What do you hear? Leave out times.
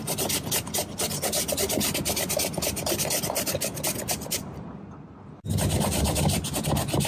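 A kitchen knife cutting through a peeled raw taro on a bamboo cutting board, with several sharp knocks of the blade on the board.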